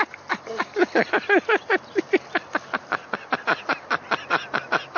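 A person laughing in a long, unbroken run of short pitched 'ha' pulses, about four to five a second, each falling slightly in pitch.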